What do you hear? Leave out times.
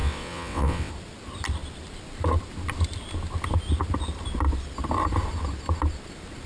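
Two-stroke chainsaw revving loudly for a moment.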